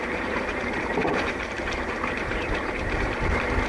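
Water gushing steadily from the outlet of an animal-driven pump's pipe and splashing onto the ground. A brief low thump comes near the end.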